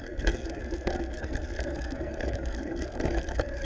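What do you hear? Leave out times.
Wind rumble and the jolting rattle of a mountain bike's mounted action camera riding over a rough cobbled gravel track, steady throughout, with short knocks from bumps in the track.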